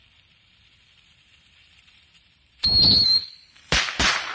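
Firecracker going off: a loud, shrill whistle with a wavering pitch lasting about half a second, then two sharp bangs about a third of a second apart.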